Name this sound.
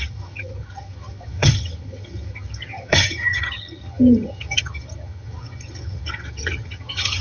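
smack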